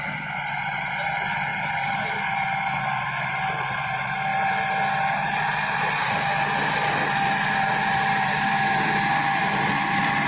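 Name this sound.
tractor engine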